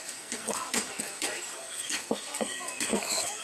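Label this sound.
child's voice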